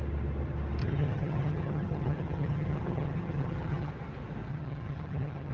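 A car driving on a wet road in rain, heard inside the cabin: a steady low drone of engine and tyres under a hiss of rain and spray. The low drone drops away about three and a half seconds in.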